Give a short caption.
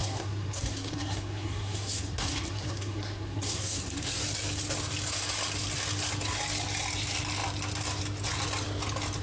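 Aluminium foil crinkling as sheets are handled and pressed down over the mouths of glass beakers.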